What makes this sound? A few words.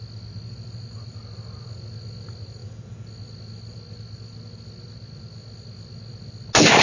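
rifle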